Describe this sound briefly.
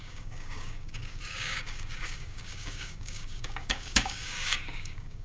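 A foam RC jet model being handled and shifted on a work mat: irregular rubbing and scraping of foam.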